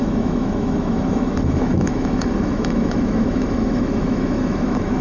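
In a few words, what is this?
dishes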